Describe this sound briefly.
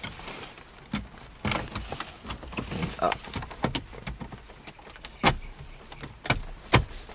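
Irregular plastic clicks and knocks as a round gauge pod is pushed and worked into the centre air-vent opening of a VW Golf 3 dashboard.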